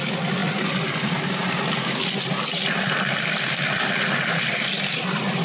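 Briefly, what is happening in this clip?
Steady splashing of a water jet from a calf milk mixer's pump-fed recirculating hose into its tank, wetting calf milk powder as it is poured in.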